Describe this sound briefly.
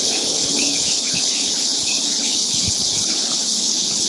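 Steady, high buzzing chorus of insects.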